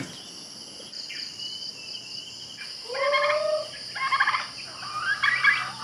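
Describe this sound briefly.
Domestic fowl calling.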